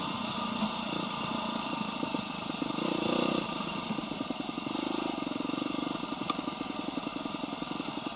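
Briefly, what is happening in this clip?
Dirt bike engine running while being ridden over rough dirt trail, its revs rising and falling with the throttle.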